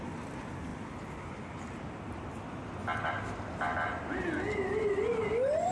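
Busy city street ambience of traffic and passers-by. About three seconds in come two short steady tones. Then a wavering tone climbs and falls over a couple of seconds near the end.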